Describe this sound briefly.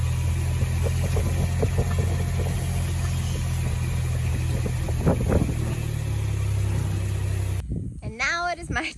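Utility vehicle's engine running steadily with a low drone.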